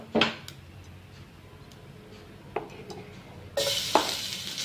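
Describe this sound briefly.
A few light knocks of handling at the pan.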